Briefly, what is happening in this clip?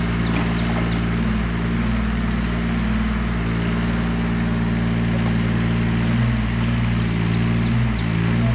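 Yanmar ViO17 mini excavator's three-cylinder diesel engine running steadily at working speed, its note shifting now and then as the hydraulics take load.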